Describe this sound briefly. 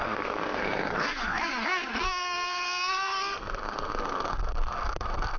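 Hobao Mach two-stroke nitro engine in an RC truggy revving in repeated bursts as the car is driven, the pitch rising and falling through the rev range without holding full throttle, as the break-in procedure calls for.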